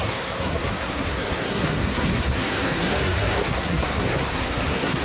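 Ocean surf breaking and washing up onto a sandy beach, a steady rush, with wind buffeting the microphone in low, irregular rumbles.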